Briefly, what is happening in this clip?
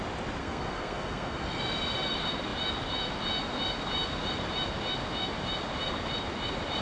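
A fast-flowing rocky river rushing steadily over boulders.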